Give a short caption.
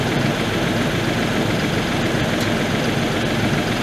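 New Holland compact tractor's diesel engine idling steadily.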